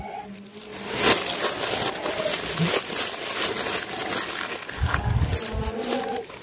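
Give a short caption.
Clear plastic bag crinkling as hands wrap a wristwatch in it.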